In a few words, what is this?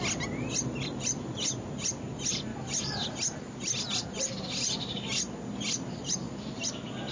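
nestling birds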